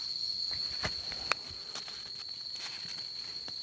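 Insects in the field making a steady, high-pitched drone, with a few sharp clicks about a second and one and a half seconds in.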